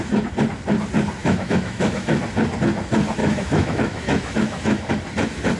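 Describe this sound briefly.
Steam locomotive working.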